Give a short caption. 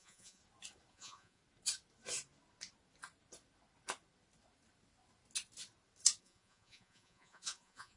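An orange being peeled by hand close to the microphone: irregular crisp clicks and snaps as the peel tears away, with some chewing.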